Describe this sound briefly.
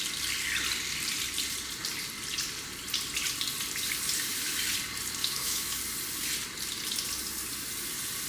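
Handheld shower sprayer running steadily into a shampoo basin, water splattering on a reclined person's face and wet hair as a hand rinses the cleanser off the skin.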